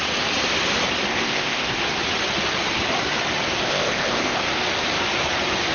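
Steady rushing of flowing spring water, with a brief dropout near the end.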